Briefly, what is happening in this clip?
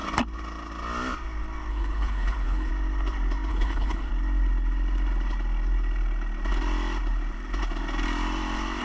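A motor vehicle engine running and revving, its pitch rising and falling again and again, over a steady low rumble.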